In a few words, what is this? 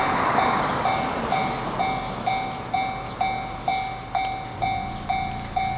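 crossing bell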